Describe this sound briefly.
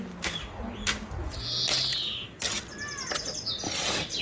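A garden hoe chopping into soft soil, about seven sharp strikes at uneven intervals. Small birds chirp several times between the strikes.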